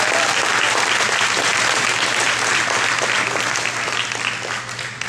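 Audience applauding, fading away toward the end.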